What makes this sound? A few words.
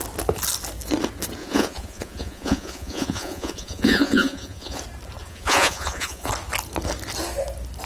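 chewing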